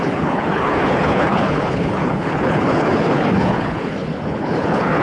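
Jacket fabric rubbing over the microphone of a camera carried in a pocket, a loud rustling noise that swells and eases.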